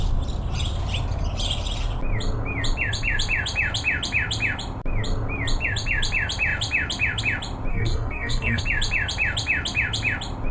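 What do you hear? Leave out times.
Birds singing outdoors.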